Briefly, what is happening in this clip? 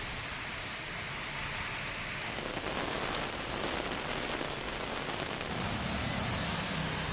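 Heavy rain pouring down: a loud, steady hiss of rain with no lulls.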